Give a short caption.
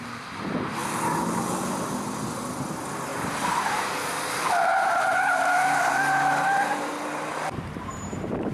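Audi 90 quattro B2's five-cylinder engine revving up and down as the car slides through corners.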